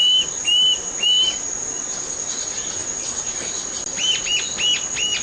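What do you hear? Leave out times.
Rufous-tailed jacamar singing.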